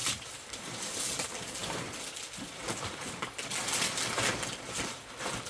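Palm-leaf thatch rustling and crackling in irregular scratchy bursts as fronds are handled and pushed into place on a bamboo roof frame.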